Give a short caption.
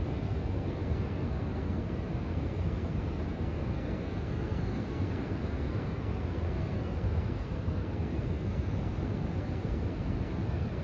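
Steady rushing of a mountain stream flowing through a deep rocky gorge below, an unbroken roar of water.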